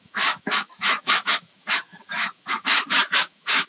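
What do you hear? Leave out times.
Paintbrush stroking oil paint onto canvas.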